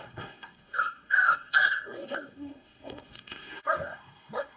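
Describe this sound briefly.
Six-week-old Pomsky puppies yipping, whining and growling as they play, with scuffling paws.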